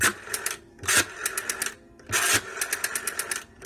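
Brass rotary dial of a Northern Electric Bakelite desk telephone being dialled several times. Each digit is a short mechanical whirr as the dial is pulled round, then a quick run of clicks, about ten a second, as it springs back.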